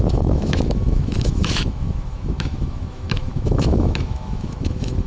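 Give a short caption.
Basketball bouncing on an asphalt driveway while being dribbled.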